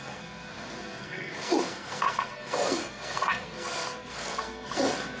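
A lifter's rapid, rasping breaths, about two a second, through a face covering under a heavy leg-press set, with a few short strained groans that fall in pitch.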